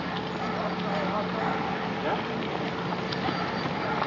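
Steady rolling noise of a bicycle ride along a park path, with wind on the microphone and faint voices of people nearby.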